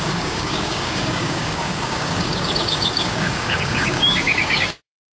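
Open-air ambience: a steady low rustle of wind and background noise with small birds chirping, a quick run of high notes about two seconds in and a louder burst of repeated chirps near the end. The sound cuts off abruptly about four and a half seconds in.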